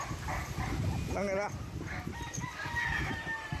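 A rooster crowing: one long drawn-out call through the second half.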